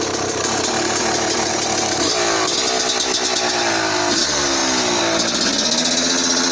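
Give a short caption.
Yamaha YZ two-stroke motocross engine, bored out to about 300 cc with an Athena big-bore kit and breathing through an FMF exhaust, running on its first start-up after the build.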